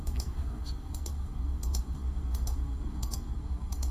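Computer mouse button clicking, a quick pair of clicks about every three-quarters of a second, six times, each placing a point on a curve being drawn. A low steady hum runs underneath.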